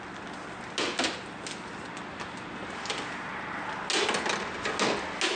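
Sharp plastic clicks and knocks as a hand siphon pump and its clear hose are handled and pushed into a snowmobile's coolant reservoir: a pair about a second in, then several more from about four seconds in.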